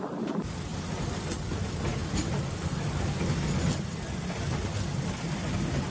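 Narrow-gauge passenger train running on 2 ft track, heard from inside the coach: a steady low rumble with a few sharp clicks. The first moment is wind on the microphone from outside the window, before a sudden change to the rumble.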